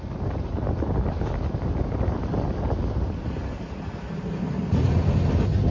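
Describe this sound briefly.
Moving passenger train running, with wind buffeting the microphone, heard from an open coach door.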